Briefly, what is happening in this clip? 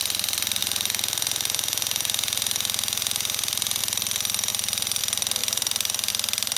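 Corded electric jackhammer running continuously, driving a 50-inch steel pin through a Diamond Pier concrete footing into frozen ground.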